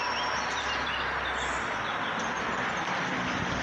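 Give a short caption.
Outdoor ambience.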